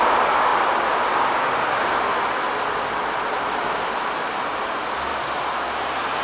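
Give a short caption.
Steady hiss of static from a Baofeng UV-3R handheld radio, with a faint high-pitched tone above it. The radio is picking up only noise while the out-of-range school ground station asks its question to the International Space Station.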